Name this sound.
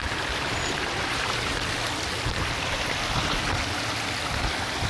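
stream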